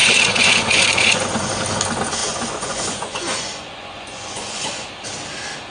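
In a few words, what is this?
wood lathe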